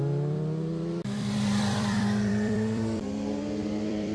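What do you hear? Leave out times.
Motorcycles riding past one after another, engines accelerating with a rising pitch that drops back at each gear change; the loudness swells and fades with each pass.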